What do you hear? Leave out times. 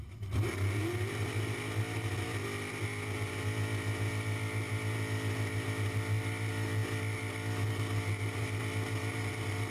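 Supercharged V8 of a Gemini burnout car, heard right at the engine.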